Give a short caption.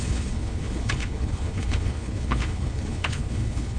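Sparse clicks from a computer keyboard and mouse, about a dozen of them at irregular intervals, over a low steady hum.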